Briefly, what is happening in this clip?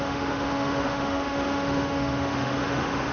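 Gradall G660E's Cummins six-cylinder diesel engine running steadily at a constant speed, with three brief sharp clicks along the way.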